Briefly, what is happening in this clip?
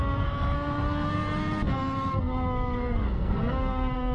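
Triumph Daytona 675's three-cylinder engine breathing through an aftermarket 3-into-1 full exhaust collector with an Austin Racing tip, under way at road speed.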